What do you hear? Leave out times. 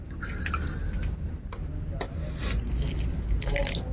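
Small squeeze watering bottle with a long spout squirting water into little succulent pots: faint, short spurts of water and drips on soil, several times.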